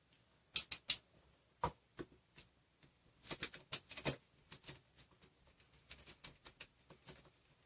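Scattered small clicks and taps of M3 bolts and washers being handled and fitted to a stepper motor mount on an extruder. There are three sharp clicks about half a second in, a denser cluster near the middle, and lighter ticks after that.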